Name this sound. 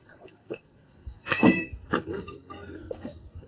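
hammer on stone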